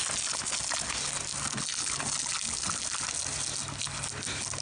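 Garden hose jet spraying and spattering on the lawn and on a dog playing in the water, a steady hiss full of irregular crackles and splashes.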